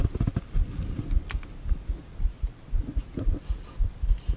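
Irregular low thumps and rumble, with a single sharp click about one and a half seconds in.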